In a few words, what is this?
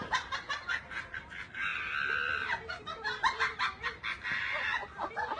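laughter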